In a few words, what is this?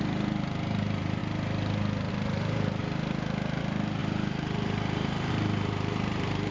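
lawn mower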